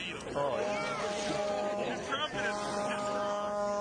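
People's voices over a steady droning tone, which breaks off briefly twice.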